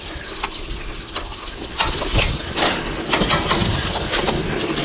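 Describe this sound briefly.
Mountain bike rolling over a rough dirt trail.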